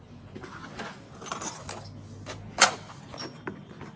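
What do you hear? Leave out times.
Hands handling a small crocodile-embossed calfskin handbag and packing small bottles into it.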